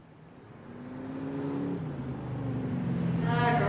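Supercharged V8 engine of a black Dodge Charger muscle car growing steadily louder as it accelerates toward the listener. Its note drops about halfway through, like a gear change, and then keeps building.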